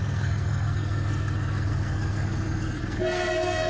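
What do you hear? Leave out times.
Container freight train led by a WDG4G diesel locomotive running past with a deep, steady rumble of engine and rolling wagons.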